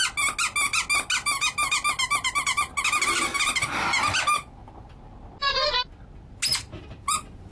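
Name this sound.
squeaky toy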